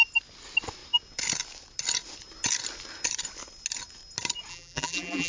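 Minelab Vanquish 540 metal detector giving a few short, high beeps on a target, then a small metal hoe digging into stony soil, striking and scraping in repeated strokes about twice a second.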